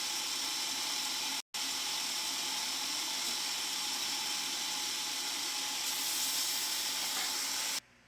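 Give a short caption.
Electric stand mixer with a wire whisk whipping fresh cream. A couple of clicks as the speed knob is turned.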